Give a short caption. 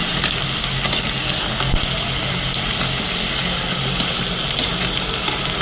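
Shrimp wontons deep-frying in hot oil in a small saucepan: a steady sizzle. Metal tongs turning them click sharply against the pot now and then.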